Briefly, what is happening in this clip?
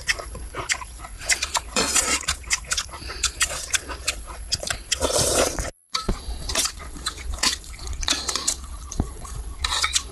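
People chewing and eating close to the microphone, with irregular sharp clicks and crunches.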